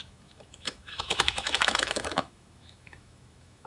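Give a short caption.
Small magnetic balls clicking as they snap together: scattered sharp clicks.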